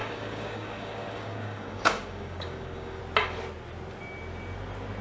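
Cylindrical laptop battery cells and multimeter probes handled on a wooden board: a light click, then two sharp knocks about a second and a half apart with a faint tick between them, over a steady low hum.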